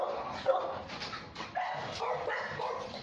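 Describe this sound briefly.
Several kennelled dogs barking and yelping over one another, a grey American Bully at the cage bars among them.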